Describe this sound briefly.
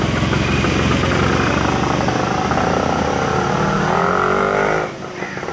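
A vehicle engine running, swelling briefly.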